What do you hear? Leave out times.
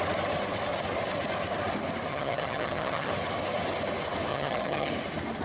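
Hot rod pickup's exposed engine running steadily at low speed as the truck creeps along.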